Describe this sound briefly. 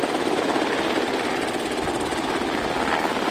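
UH-60 Black Hawk helicopter hovering overhead during a rescue hoist pickup, a steady, loud rotor and turbine noise.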